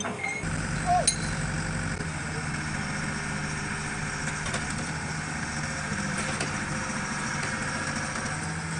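Old Sumitomo hydraulic excavator's diesel engine running steadily as it works. About a second in, two sharp knocks stand out above the hum.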